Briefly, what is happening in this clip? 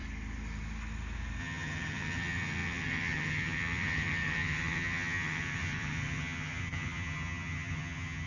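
Refuse lorry's rear bin lift tipping wheelie bins.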